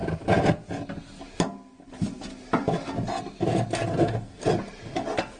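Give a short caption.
Metal scraper scraping old caulk and dried plumber's putty off the stainless steel rim of a sink drain opening in short, irregular strokes.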